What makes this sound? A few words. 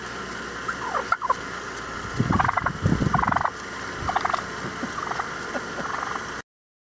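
turkey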